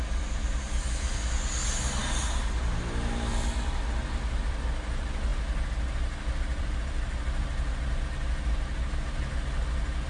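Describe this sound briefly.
Steady low rumble of vehicle engines idling in stopped traffic, a large truck among them close alongside.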